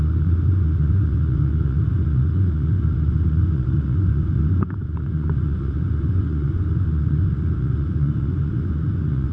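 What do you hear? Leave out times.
Cessna 208 Caravan's single Pratt & Whitney PT6A turboprop and propeller droning steadily, heard from inside the cockpit on approach.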